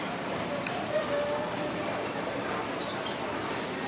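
Steady, even background noise of a busy indoor shopping mall: general crowd hubbub and air-handling hum with no single sound standing out.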